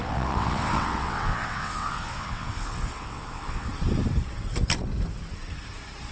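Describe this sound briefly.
Low rumble of wind and handling noise on the microphone.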